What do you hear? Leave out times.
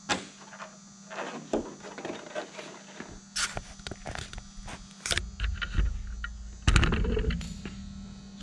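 Hands working on the taut fabric covering of a light-aircraft wing while fitting wire rib clips: irregular rustles, scrapes and small clicks.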